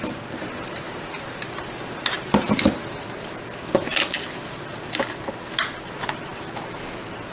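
Scattered light clicks and taps of small plastic deli cups and lids handled by gloved hands, a few in quick clusters.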